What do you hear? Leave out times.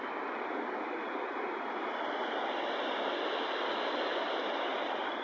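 Steady rushing noise with no breaks or distinct events.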